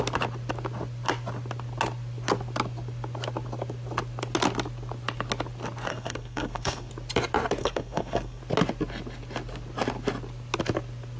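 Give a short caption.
A cardboard toy box and its packaging being handled.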